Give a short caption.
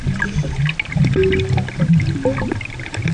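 Underwater sound of a scuba diver's breathing.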